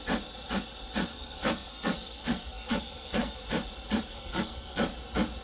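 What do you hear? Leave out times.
BR Standard Class 5 4-6-0 steam locomotive No. 73082 'Camelot' working a train.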